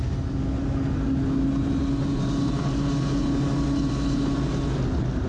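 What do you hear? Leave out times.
Lambretta two-stroke racing scooter engine running hard at racing speed, heard on board. Its pitch steps up and down repeatedly through the gears.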